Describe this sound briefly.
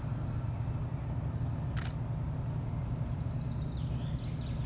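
Two-stroke opposed-piston 10D100 diesel engines of a 2TE10-series locomotive working hard under load as it pulls a freight train away, a deep steady rumble that grows louder as it approaches, with a steady whine over it.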